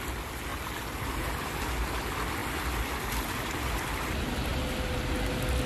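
Plaza fountain's small bubbler jets splashing steadily into the basin, a continuous rush of falling water.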